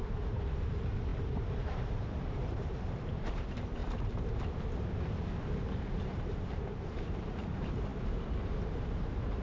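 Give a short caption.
Wind buffeting the microphone of a bicycle-mounted camera over a steady rumble of tyres on the road, with a few sharp knocks from bumps.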